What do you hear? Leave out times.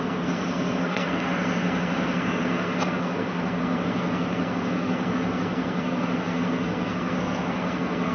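John Deere 450J crawler dozer's diesel engine running steadily, a constant even hum with no change in pitch.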